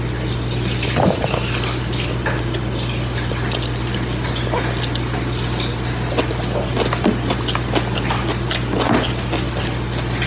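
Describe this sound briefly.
Someone chewing food: scattered soft clicks and mouth sounds.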